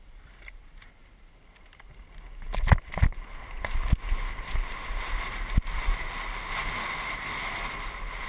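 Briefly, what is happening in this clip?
Downhill mountain bike descending a dirt singletrack: tyres on dirt, rattles and knocks as the bike hits bumps, and wind rumble on the bike-mounted camera's microphone.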